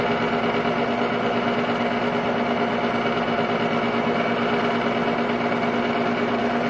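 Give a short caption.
Technicolor 810 8mm film-loop projector running: a steady mechanical whirr of its motor and film transport, with a constant hum.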